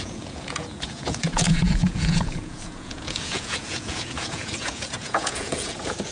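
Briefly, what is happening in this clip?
Small handling noises from art supplies and the table.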